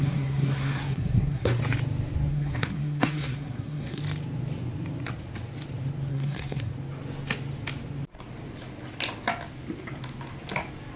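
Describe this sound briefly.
Scissors snipping through sheets of dried fruit leather, in irregular short clicks and snips, with light taps as the pieces are handled on a metal tray.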